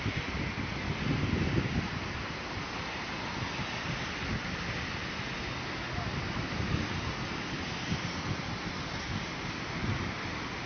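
Steady outdoor noise of wind across the microphone and surf breaking on the beach.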